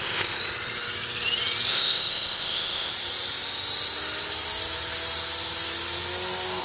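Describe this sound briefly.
EXI 450 Pro electric RC helicopter's brushless motor and rotors running at speed with a steady high whine.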